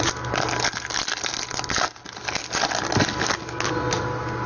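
Close handling noise: crinkling and rustling with many irregular sharp clicks and scrapes, as trading cards and the camera are handled right against the microphone. There is a short lull about two seconds in, and the noise dies down near the end.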